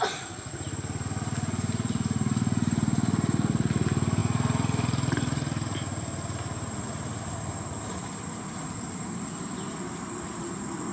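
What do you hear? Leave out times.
Outdoor ambience: a distant motor vehicle passes.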